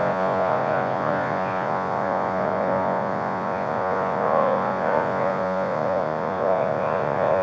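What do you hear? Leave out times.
A steady din of many indistinct voices over running vehicles, none of it clear enough to make out words, picked up on a police body-worn camera.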